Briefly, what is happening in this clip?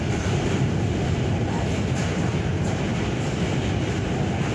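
R46 subway car running over a steel truss bridge, heard from inside the car: a steady, loud rumble of wheels on rail.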